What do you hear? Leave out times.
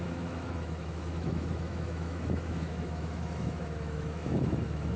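Heavy diesel engine idling steadily, with a low even hum and no revving.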